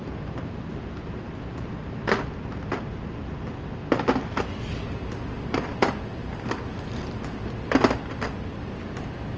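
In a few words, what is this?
metal cups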